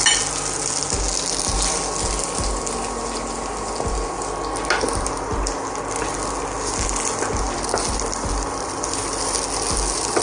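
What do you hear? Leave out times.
Spaghetti and bacon sizzling in hot oil in a nonstick frying pan as they are tossed and stirred with tongs and a wooden spatula, with scattered clicks and knocks of the utensils against the pan.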